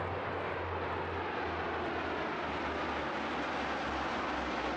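Three C-130H Hercules transports flying over in formation, their Allison T56 turboprops running in a steady drone with a low propeller hum underneath.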